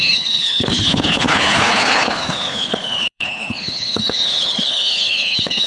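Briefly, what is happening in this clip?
Consumer aerial fireworks going off in a rapid run of sharp launches and bursts, each trailing off.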